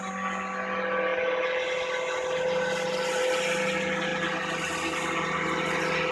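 Scale RC Eurocopter EC145 model helicopter in flight: a steady motor whine over the rotor noise.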